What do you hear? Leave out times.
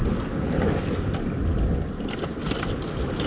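Shimano Stradic SW spinning reel being cranked, a mechanical gear whir with clicks, as a hooked fish is reeled in, over a steady low rumble of wind and surf.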